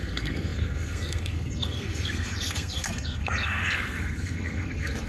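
A brood of goslings peeping: a run of short, high calls that each slide downward, with a brief rustle about three and a half seconds in and denser calling near the end.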